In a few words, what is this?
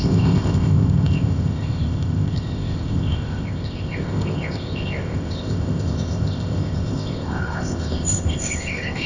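goose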